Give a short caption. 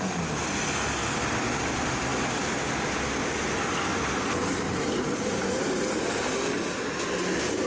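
Rail vehicles rolling through a street crossing where the railway meets the tramway: a steady rumble of wheels on track.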